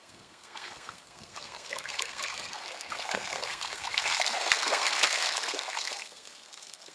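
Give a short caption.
Water splashing and running off as a catch of fish is lifted out of the water.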